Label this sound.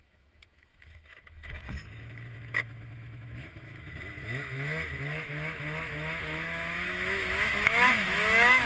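snowmobile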